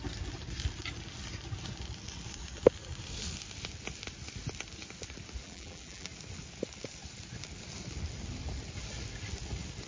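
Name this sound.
sizzling food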